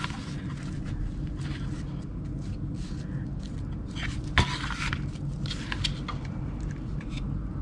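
Hands handling ribbon and craft pieces on a worktable: light rustles and small taps, with one sharper knock about halfway through, over a steady low hum.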